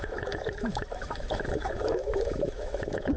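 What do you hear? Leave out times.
Muffled underwater sound of moving seawater and bubbles, picked up by a camera below the surface. Many small clicks run through it.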